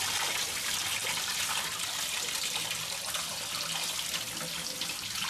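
Tap water running steadily into a stainless-steel sink and splashing over a bowl of ingredients being rinsed by hand under the stream.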